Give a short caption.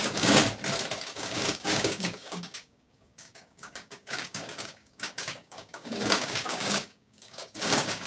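A plastic bag of tortilla wraps crinkling and rustling in irregular bursts as it is opened and a tortilla is pulled out, with two short pauses.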